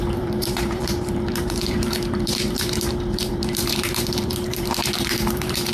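Foil Pokémon card booster pack wrapper crinkling as it is pulled open by hand. Sparse crackles start about half a second in and become dense from about two and a half seconds in.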